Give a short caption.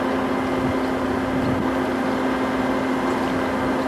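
Steady low hum with an even hiss, unchanging throughout; no bird calls.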